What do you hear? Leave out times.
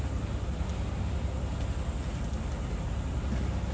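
Steady low rumble with an even hiss above it, aboard a fishing boat at sea, typical of the boat's engine and wind on the microphone.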